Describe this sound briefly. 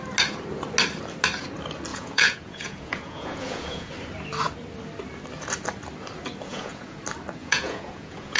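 Chopsticks clicking and scraping against a metal tray while instant fried noodles are slurped and chewed.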